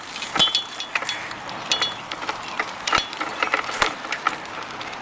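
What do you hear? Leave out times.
Mongoose Ravage BMX bike being ridden: irregular metallic clinks, rattles and ticks from the chain and freewheel.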